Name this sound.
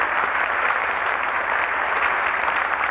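applause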